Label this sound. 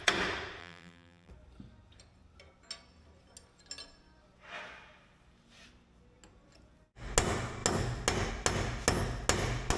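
hammer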